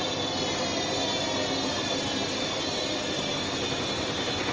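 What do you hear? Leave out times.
Electrolux EWF9042R7WB front-loading washing machine in its spin with a light load.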